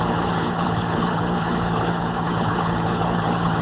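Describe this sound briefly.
Dodge Ram's Cummins inline-six diesel engine started cold at -8 degrees with no block heater.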